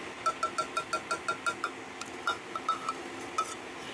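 Measuring cup tapped against the rim of a glass mixing bowl to knock out thick buttermilk: a quick run of about nine ringing clinks, around six a second, then a few slower taps.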